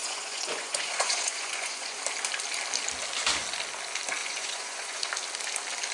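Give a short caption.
Flour-battered pond loaches deep-frying in hot oil in a pan: a steady sizzle dotted with small crackles and pops.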